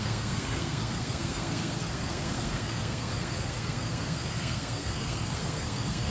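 Steady outdoor ambience: an even hiss with a faint high insect drone and a low steady rumble underneath.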